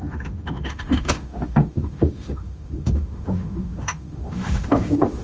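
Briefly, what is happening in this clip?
Galley work in a small cabin: scattered clinks and knocks as containers and utensils are handled.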